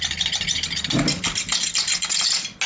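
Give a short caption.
A metal spatula stirring and scraping black gel polish around the metal colour cup of an airbrush, to darken the mix: quick clicks and scrapes against the cup.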